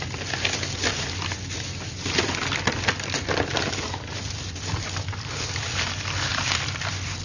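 Clear disposable plastic food gloves crinkling and rustling in irregular crackles as gloved hands lay and smooth a sheet of soft rice paper on a plate.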